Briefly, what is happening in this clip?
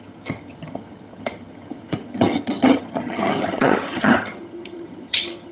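A cardboard radio box being handled and turned over on a desk: scattered sharp knocks and taps with soft scraping and rustling of cardboard.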